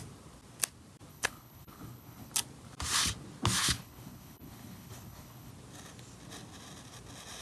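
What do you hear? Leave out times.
Close-up paper-crafting sounds: a grid-paper notebook is handled, a sticker is pressed and rubbed down on the page, and a pen-style craft knife scrapes and cuts along the paper.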